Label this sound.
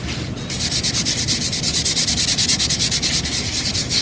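paintbrush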